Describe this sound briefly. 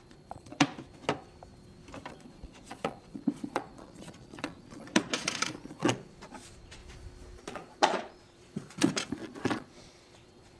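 Irregular plastic clicks and knocks as the cabin air filter housing under the hood is worked loose by hand and with a screwdriver.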